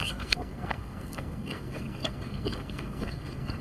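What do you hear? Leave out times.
Close-miked eating: biting into and chewing a roti canai flatbread with egg. Wet mouth clicks and smacks.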